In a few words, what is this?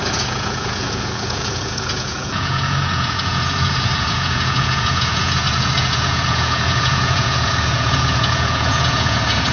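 tractor engine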